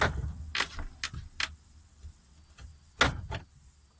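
Knife chopping frozen portobello mushrooms on a cutting board: sharp, crunchy chops, four in the first second and a half, then the loudest one about three seconds in, followed by a lighter one.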